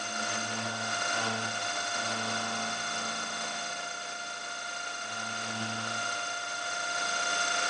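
Milling machine spindle running a 6 mm carbide end mill through steel: a steady whine with cutting noise and a bit of vibration, which the machinist puts down to climb milling and the work standing too far out of the vise.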